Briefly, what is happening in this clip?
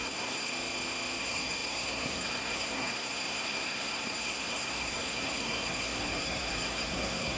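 Stretched Align T-REX 600 electric RC helicopter (12S brushless motor, 690 mm blades) in flight, heard from a camera slung under it: a steady high motor and gear whine over continuous rotor noise.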